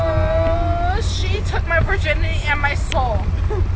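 A voice holds a long sung note that breaks off about a second in, followed by quick vocal phrases. Under it runs the steady low rumble of a car on the move.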